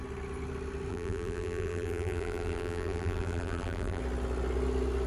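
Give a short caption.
Kubota mini excavator's diesel engine running steadily.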